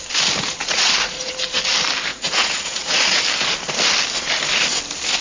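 Footsteps crunching and swishing through dry grass and fallen leaves, about one step a second.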